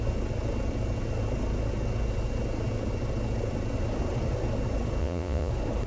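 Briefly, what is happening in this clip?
Helicopter engine and rotor noise heard from on board.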